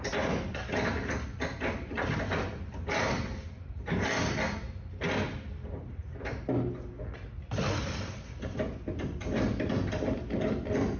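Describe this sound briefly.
Irregular metallic clanks, knocks and rattles from the steel door and latch of a vertical cardboard baler being worked by hand.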